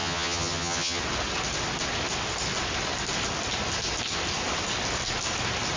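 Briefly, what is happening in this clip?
Steady rain with scattered crackling drops.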